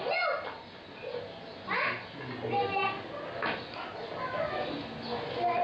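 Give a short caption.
Children's voices talking and calling out, with other people's voices around them.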